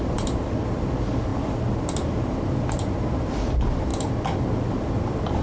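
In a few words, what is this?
computer mouse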